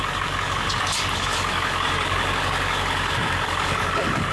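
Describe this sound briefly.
Pickup truck engine idling steadily.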